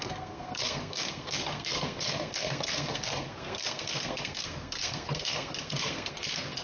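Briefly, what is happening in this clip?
Ratchet wrench clicking in quick runs of ticks while the rear brake drum's guide bolts are screwed in.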